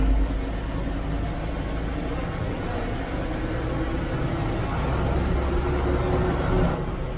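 A TNSTC bus's diesel engine running with road noise, heard from inside the driver's cab. The engine note rises slowly as the bus picks up speed. A single sharp click comes near the end.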